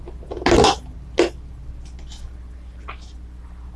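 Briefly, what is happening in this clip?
Hands handling a plastic tub and its snap-on plastic lid while electrodes and multimeter probes are fitted: a scattered string of small clicks and knocks.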